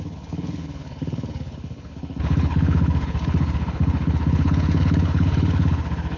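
Motorcycle engine running with a fast, even pulse, getting markedly louder about two seconds in.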